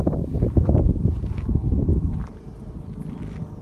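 Wind buffeting the microphone, a low rumble that is strong for the first two and a half seconds and then eases off.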